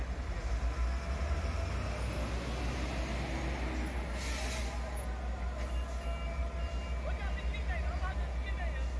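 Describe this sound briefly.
Fire-scene street noise: heavy emergency vehicles running with a steady deep rumble and background voices.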